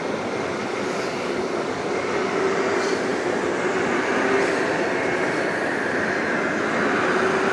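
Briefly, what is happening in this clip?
Commercial carpet-cleaning vacuum machine running steadily, its motor a loud hiss with a whine that wavers slightly in pitch as the wand is worked over the carpet.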